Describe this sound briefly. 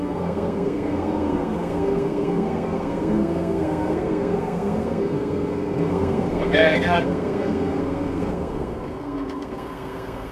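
Kubota tractor's diesel engine working under load, its pitch rising and falling repeatedly as the throttle is worked while pulling on tow straps to free a stuck skid steer.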